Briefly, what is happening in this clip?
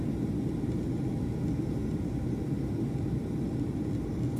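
Steady cabin noise inside a jet airliner descending on approach to land: a low rumble of engines and rushing air with a faint high whine.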